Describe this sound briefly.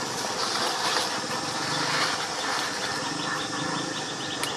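Outdoor ambience.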